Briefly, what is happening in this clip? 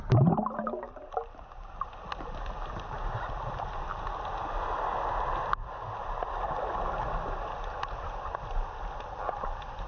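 Muffled underwater water noise and gurgling picked up by an action camera in its waterproof housing.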